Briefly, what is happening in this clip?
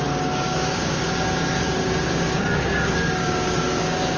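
Concrete pump truck's diesel engine running steadily, with a steady whine over its rumble.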